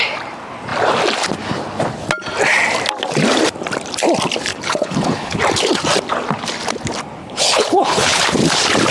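Shallow river water splashing and sloshing as a wader lunges and grabs at fish with his bare hands, in irregular splashes, with one sharp click about two seconds in.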